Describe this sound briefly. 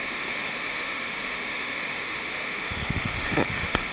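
Whitewater river rapids rushing steadily.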